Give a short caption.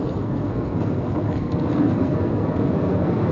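Steady tyre and engine noise of a car driving on a new concrete road surface, heard from inside the cabin.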